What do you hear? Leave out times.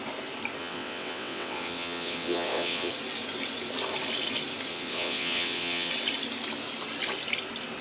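Bathroom sink tap running in a thin stream while water is splashed onto the face with cupped hands, rinsing off a clay mask, with small splashes throughout.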